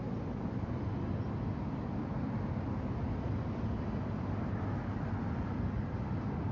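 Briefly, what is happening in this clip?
Steady low rumble of city road traffic, an even wash of car noise with no single vehicle standing out.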